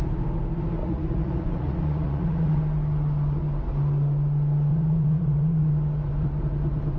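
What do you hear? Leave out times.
2015 Porsche 911 Carrera 4S's naturally aspirated 3.8-litre flat-six heard from inside the cabin.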